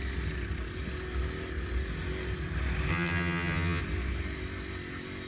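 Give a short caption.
Dual-sport motorcycle engine running on a dirt trail, its pitch rising and falling with the throttle, over a heavy low wind rumble.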